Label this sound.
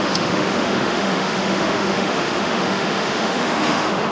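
microphone noise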